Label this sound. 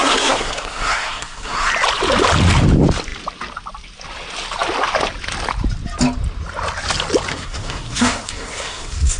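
water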